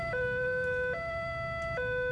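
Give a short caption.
Railway level-crossing warning alarm sounding a steady two-tone signal.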